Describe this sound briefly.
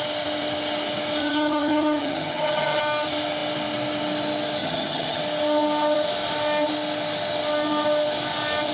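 CNC router spindle whining at a steady pitch as its bit carves grooves into a wooden door panel, the whine growing stronger and fainter by turns as the cutter bites, over a steady hiss of cutting.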